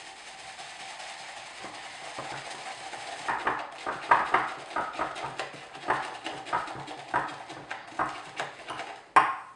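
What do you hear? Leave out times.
Shaving brush swirled in a ceramic mug, working up lather. It starts as a steady wet swishing.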